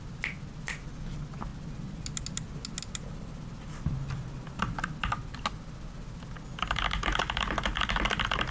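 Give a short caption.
Keychron K2 v2 mechanical keyboard in stock form (Gateron Brown switches, plate-mounted stabilizers, ABS keycaps, no case foam) being typed on. A few scattered single keystrokes.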